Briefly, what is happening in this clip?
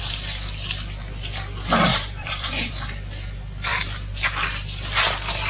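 Dry leaves crackling and rustling in short, irregular bursts as monkeys shift on the leaf litter.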